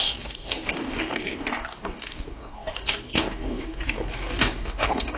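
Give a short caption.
Close-miked chewing of a mouthful of raw honeycomb, wax comb and honey, with many quick, irregular wet clicks.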